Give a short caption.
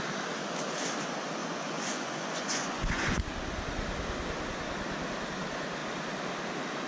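Steady rush of river rapids running over rocks.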